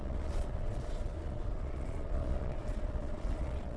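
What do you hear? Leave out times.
Motorcycle riding at highway speed: heavy wind rumble on the microphone over a steady engine drone.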